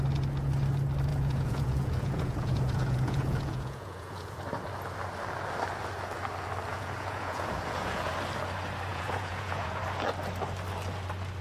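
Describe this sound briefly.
A steady low machine hum.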